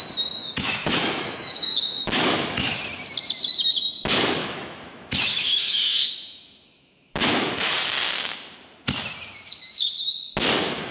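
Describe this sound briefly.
Fox Fireworks Sonic 5-inch whistling canister shells firing in quick succession. Each gives a falling whistle that ends in a loud break.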